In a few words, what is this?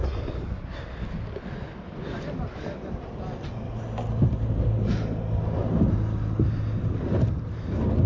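kayak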